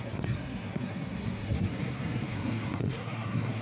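Outdoor background noise with light wind on the microphone, and a few faint knocks and clicks of handling as the camera moves around the car.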